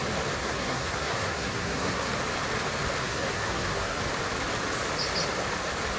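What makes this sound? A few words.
running water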